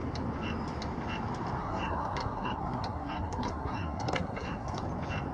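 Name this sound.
ticking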